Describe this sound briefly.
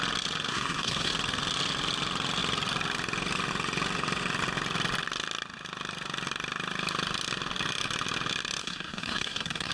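Case garden tractor's engine running hard while racing on a dirt track.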